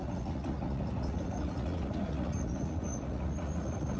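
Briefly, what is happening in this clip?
Diesel engines of Cat hydraulic excavators, one a long-reach demolition machine, running steadily as they tear down a timber building. Scattered cracks and crunches come from splintering wood and falling debris.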